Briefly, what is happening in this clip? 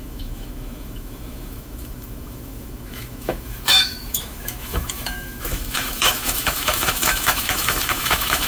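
Cooked noodles being stirred and tossed in a stainless steel mixing bowl.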